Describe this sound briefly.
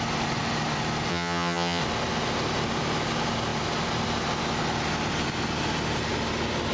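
Piper PA-28-161 Warrior's four-cylinder Lycoming engine and propeller at take-off power, a loud, steady drone heard from inside the cabin during the take-off and climb-out.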